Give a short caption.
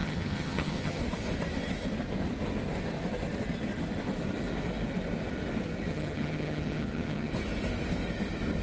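Freight train cars rolling past: a steady, loud noise of steel wheels running on the rails.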